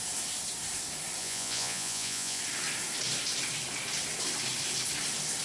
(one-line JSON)
{"title": "Shower rain", "date": "2009-10-04 09:39:00", "description": "A thorough shower in the morning.", "latitude": "52.50", "longitude": "13.45", "altitude": "39", "timezone": "Europe/Berlin"}